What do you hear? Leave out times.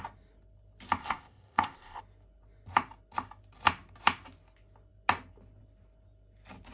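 Chef's knife slicing green chillies on a wooden cutting board.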